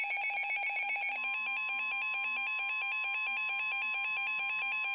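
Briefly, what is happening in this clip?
Weather alert radios sounding a severe thunderstorm warning alarm: rapid, high-pitched pulsing beeps, loud and unbroken.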